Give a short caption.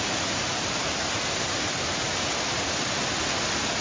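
Waterfall in flood: a steady, loud rush and roar of high water pouring over the falls and weir.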